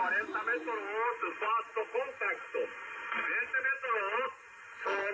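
A voice received over 20-metre single-sideband from an HF transceiver's speaker. It sounds thin and telephone-like over faint band hiss, with a short pause near the end.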